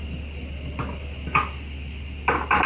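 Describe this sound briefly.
Screwdriver working the small screws of a snare drum's snare-wire clamp, making scattered light metallic clicks and knocks in short clusters as the screws are tightened down on the snare strap.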